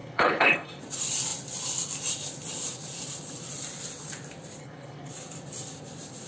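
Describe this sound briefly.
Dried basil leaves crumbled between the hands.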